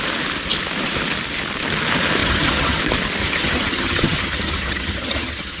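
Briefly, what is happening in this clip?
Snowstorm: a steady hiss of falling snow pattering on the canvas tent, with a few sharp ticks.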